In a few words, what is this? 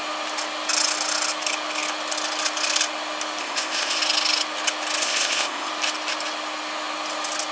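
metal file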